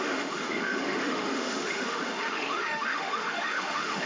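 Police car siren in a fast yelp, its pitch rising and falling about four times a second, over engine and road noise from the pursuing patrol car.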